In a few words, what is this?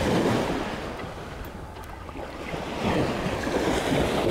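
waves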